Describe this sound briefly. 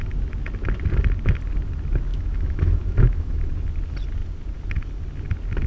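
Inside a vehicle's cabin driving a rough dirt road: a steady low rumble of engine and tyres, with frequent knocks and rattles as it goes over bumps.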